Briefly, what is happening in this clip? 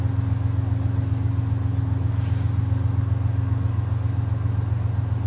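Steady low drone of an Amtrak B32-8WH diesel locomotive idling while the train stands at the platform, with a few faint clicks over it.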